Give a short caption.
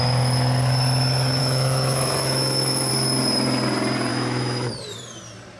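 Diesel semi truck hauling a heavy load at full power: a steady low engine drone under a loud, high turbo whistle.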